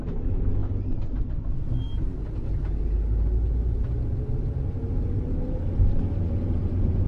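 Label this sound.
vehicle engine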